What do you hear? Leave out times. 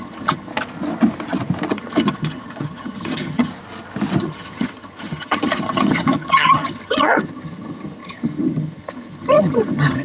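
A litter of seven-week-old Border Collie puppies playing: low play-growling and scuffling.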